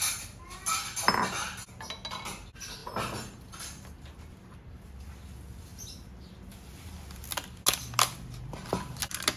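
Clicks and crackles of a clear plastic yogurt tub being handled and its snap-on hinged lid pulled open, in two clusters of sharp clicks with quieter handling between.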